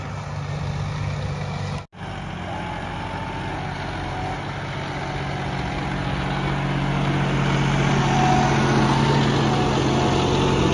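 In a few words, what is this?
vehicle engine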